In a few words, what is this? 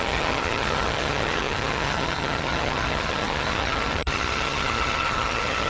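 fire engine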